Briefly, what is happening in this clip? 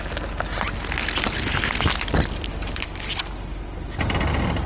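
A car tyre rolling over and crushing crunchy objects: many sharp cracks and snaps over a low rumble, breaking off and starting again a few times.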